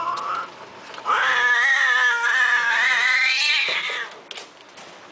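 Long-haired Persian-type cat yowling. A short call comes first, then one long, drawn-out, wavering yowl of about three seconds that rises in pitch just before it stops.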